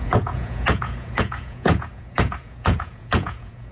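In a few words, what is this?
wooden knocking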